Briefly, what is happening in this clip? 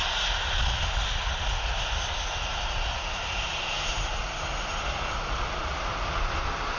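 Jet airliner engines running loud and steady as the aircraft moves on the runway, with a deep rumble underneath.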